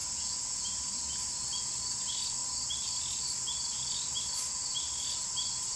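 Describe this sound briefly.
Steady high-pitched chorus of insects.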